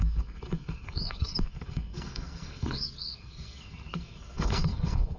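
Footsteps and hollow knocks on a wooden dock and in a small fishing boat, with a bird singing short arched whistles in the background several times. Near the end there is louder rustling and knocking as the camera is handled right up against the microphone.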